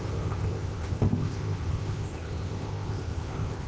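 Steady low outdoor rumble with an even hiss above it, like wind on the microphone or distant traffic, and one brief knock about a second in.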